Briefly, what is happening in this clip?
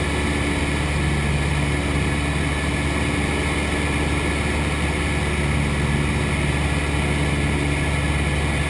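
Cessna 172's piston engine and propeller droning steadily, heard from inside the cabin.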